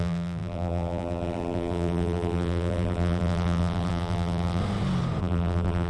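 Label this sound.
motorcycle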